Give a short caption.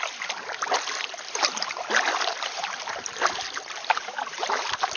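Kayak paddle strokes: the blades dipping and splashing, with water dripping off them in a steady rhythm.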